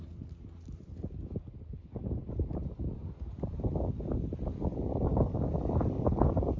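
A horse's hooves at a walk on arena sand: a steady run of hoofbeats that grows louder from about two seconds in.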